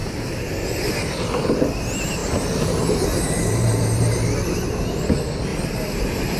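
Radio-controlled race cars' motors whining at a high pitch that rises and falls as the cars lap a dirt oval.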